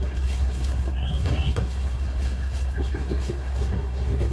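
Freshwater snail shells clicking against each other and a plastic mesh bag rustling as snails are packed by hand, over a steady low hum. Two short bird chirps come about one and a half seconds in.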